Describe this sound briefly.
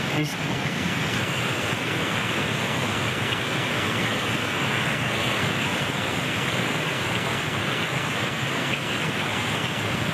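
A fast river rushing beside the field: a loud, steady roar of flowing water that is heavy enough to drown out speech.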